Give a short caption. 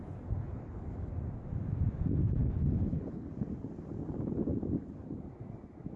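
Wind buffeting the microphone.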